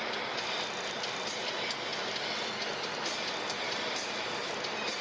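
Inside the cabin of a Volvo P1800 on the move: steady wind and road noise with frequent small clicks and rattles.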